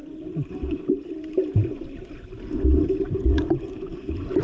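Underwater water noise heard through a submerged action camera, with swimmers splashing just above it: a muffled steady hum with several dull thumps and a few sharp clicks.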